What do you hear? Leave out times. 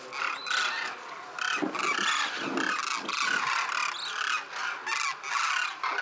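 A flock of demoiselle cranes calling in flight overhead: many overlapping calls with no break between them.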